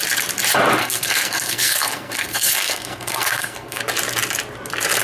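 Foil trading-card pack wrapper crinkling and tearing as it is peeled open by hand, in irregular crackles with one louder rip about half a second in.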